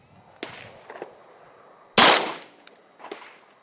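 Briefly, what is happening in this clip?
Three slow, deliberate shots from a Wilson Combat Vickers Elite 1911 pistol firing 115-grain Federal American Eagle rounds.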